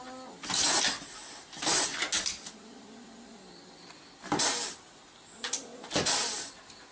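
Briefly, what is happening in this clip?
Kitten hissing and spitting in four sharp bursts at a dog through a car window.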